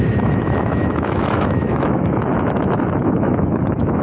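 Wind buffeting the microphone on a moving motorcycle, over steady engine and road noise.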